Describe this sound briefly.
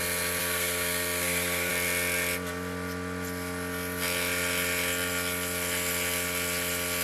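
Scroll saw running, its blade cutting through wood along a paper pattern: a steady motor hum under a continuous cutting hiss.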